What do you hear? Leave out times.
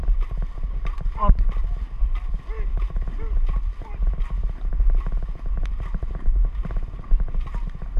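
Dragon boat crew paddling hard: blades dig into the water and pull through in a quick, steady rhythm, with water splashing along the hull. Wind buffets the microphone with a heavy rumble.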